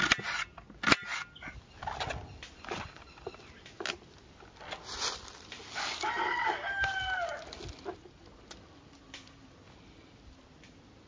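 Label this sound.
rooster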